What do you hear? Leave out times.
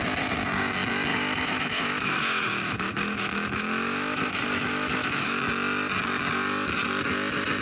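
A Ford modular V8 (4.6 or 5.4) revving.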